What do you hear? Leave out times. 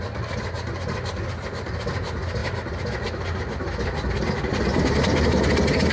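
P-47 Thunderbolt's Pratt & Whitney R-2800 radial engine starting.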